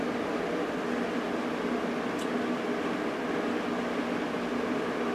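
Steady hum and hiss of running computer hardware, the kind made by cooling fans, with one faint click about two and a half seconds in.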